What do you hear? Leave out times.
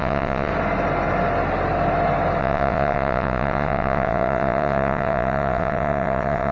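John Deere utility tractor's diesel engine running steadily under load.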